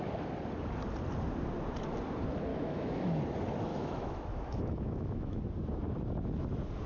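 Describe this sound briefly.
Sea surf washing against the shore in a steady rush, mixed with wind buffeting the microphone.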